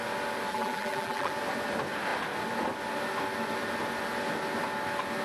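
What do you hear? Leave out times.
JR West 117 series electric train heard from inside the car while running at speed: a steady traction motor and gear whine holding its pitch over the running noise of the wheels on the rails.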